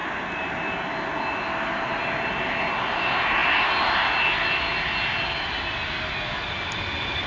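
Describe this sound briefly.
Boeing 777 freighter's GE90 jet engines on landing.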